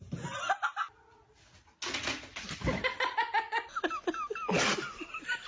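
People laughing and giggling in short choppy bursts. The laughter is quieter and broken at first, then louder and denser after a sudden start about two seconds in.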